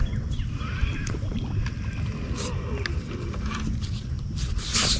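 Steady low rumble of water and wind around a small fishing boat, with a few light knocks and a short rushing hiss near the end.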